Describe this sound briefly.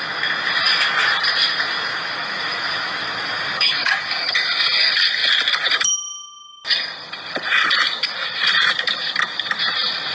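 Steady hiss of a surveillance camera's recorded audio played back through a phone's speaker, with scattered faint clicks and knocks.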